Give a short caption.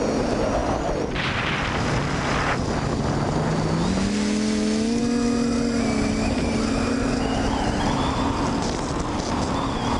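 TBS Discovery Pro quadcopter's electric motors and propellers buzzing, with wind rushing over the onboard microphone.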